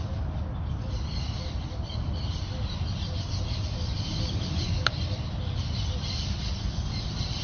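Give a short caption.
Outdoor ambience: a steady low rumble with faint bird chirps, and a single sharp click late on.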